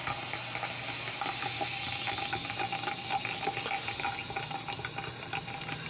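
Candy soda powder fizzing in a glass of water as it is stirred with a straw: a faint crackling fizz of popping bubbles with many small irregular clicks, the hiss swelling a little midway.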